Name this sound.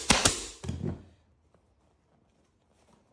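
staple gun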